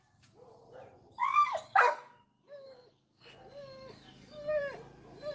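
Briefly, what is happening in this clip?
Yellow Labrador retriever barking and whining.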